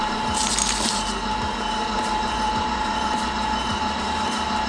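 Fuji Paudal Dome Gran GR149 extrusion granulator running empty: a steady motor whine and hum as the screw turns, with a light knock about twice a second. A brief hiss about half a second in.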